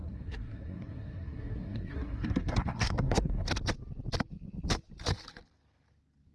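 Wind rush and tyre rumble on an action camera riding a dry dirt trail. About two seconds in this gives way to a rapid run of hard clattering knocks as the camera tumbles over the ground, ending in three sharp single knocks before the sound drops away.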